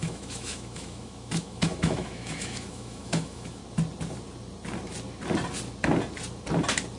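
Hands working pie-crust dough and a plastic cookie cutter on a floured sheet of paper on a counter: scattered soft knocks and paper rustles, about eight distinct hits.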